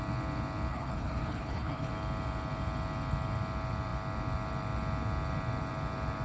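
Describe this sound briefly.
WAP-5 electric locomotive approaching with a passenger train: a low rumble under a steady electric hum of several pitches, growing slowly louder.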